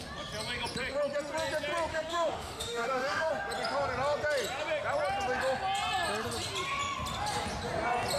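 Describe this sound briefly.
A basketball bouncing on a hardwood gym floor during play, mixed with indistinct shouting and chatter from players and spectators, echoing in a large gym.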